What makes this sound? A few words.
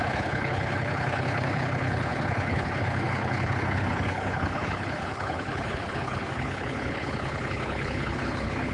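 truck engine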